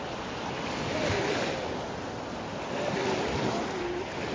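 Small waves washing up on a sandy beach. The surf swells and fades twice, with faint voices in the background.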